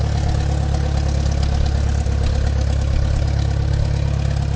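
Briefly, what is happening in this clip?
Airplane taxiing.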